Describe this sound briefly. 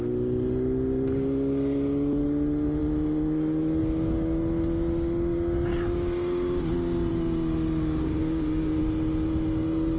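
BMW S1000RR's inline-four engine running at road speed.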